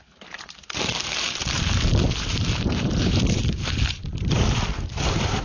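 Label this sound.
rustling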